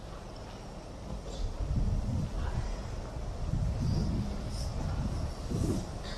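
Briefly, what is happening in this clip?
Thuds of young children landing barefoot on a padded gymnastics mat and clambering over soft foam plyo boxes. There are a few sharp thumps.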